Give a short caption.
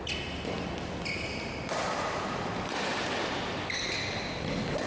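Badminton rally.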